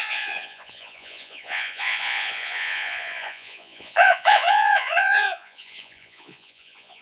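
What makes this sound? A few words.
rooster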